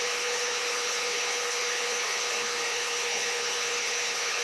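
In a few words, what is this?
electric drill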